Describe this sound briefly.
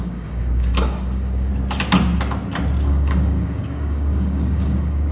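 Two-speed tailstock of a Monarch 610 lathe being worked by hand: the handwheel cranked and levers clunking.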